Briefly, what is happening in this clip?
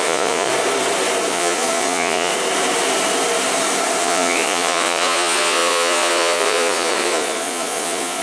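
Vacuum cleaner running steadily: continuous rushing air noise with a steady motor hum.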